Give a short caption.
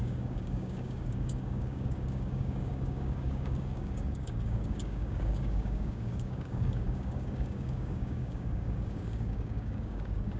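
Engine and road noise of a moving Ford, heard from inside the cabin.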